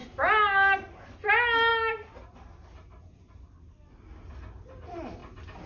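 Young children's voices giving two drawn-out, high-pitched vocal calls without clear words in the first two seconds, followed by a low classroom murmur.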